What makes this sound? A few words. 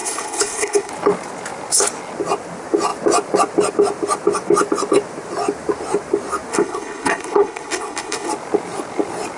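knife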